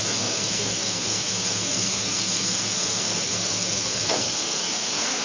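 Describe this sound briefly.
Snap-ring deburring machine running, an abrasive bar grinding the slotted rim of a spinning metal drum: a steady high hiss over a low motor hum.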